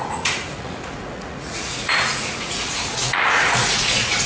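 Hard kitchenware knocks and clatter as a stone mortar and pestle are picked up and set down: three sharp knocks, about half a second, two seconds and three and a half seconds in, the last the loudest with a ringing tail.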